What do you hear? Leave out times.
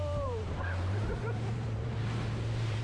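Outboard motor running under way with a steady low drone, with wind buffeting the microphone and the hull running through swells.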